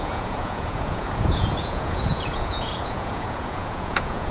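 Birds chirping briefly over steady outdoor background noise, with a single sharp click about four seconds in.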